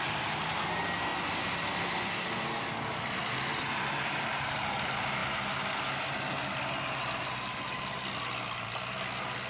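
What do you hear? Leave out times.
Vintage tractor engines running as several tractors drive slowly past, one after another.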